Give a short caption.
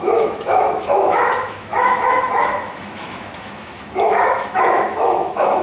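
Akita dog giving short, pitched barking calls in three bouts of a few calls each.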